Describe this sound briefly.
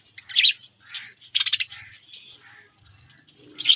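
Budgerigars chirping and chattering in short, scattered calls, with busier bursts of chatter about a quarter and half way through.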